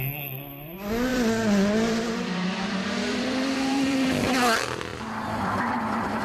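Toyota GR Yaris Rally1 rally cars' 1.6-litre turbocharged four-cylinder engines driven hard on a stage, the pitch rising and falling with gear changes and lifts. There is a sharp crack about four and a half seconds in.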